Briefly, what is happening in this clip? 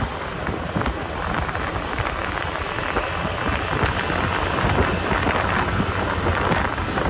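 Wind buffeting the microphone in gusts on a moving Honda motor scooter, over the scooter's running engine and tyre noise on the road.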